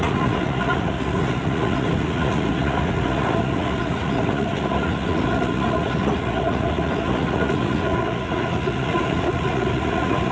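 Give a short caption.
Keio 5000 series commuter train running at speed, heard from inside the passenger car: a steady rumble of wheels on rail with a constant droning hum over it.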